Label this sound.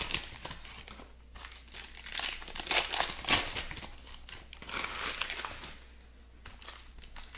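card pack wrapper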